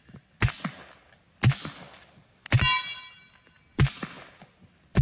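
Five suppressed shots from a Colt 1911 .45 ACP pistol fitted with a SilencerCo Octane 45 suppressor, about a second apart, each a sharp crack. A steel target plate rings briefly after the third shot.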